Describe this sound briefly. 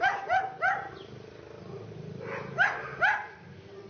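A dog barking.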